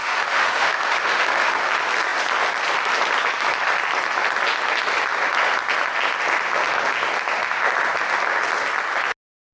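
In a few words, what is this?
applause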